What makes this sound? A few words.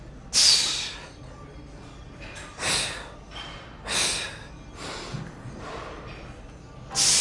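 breathing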